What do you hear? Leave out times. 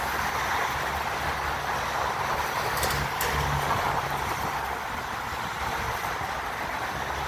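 Steady traffic noise on snowy city streets.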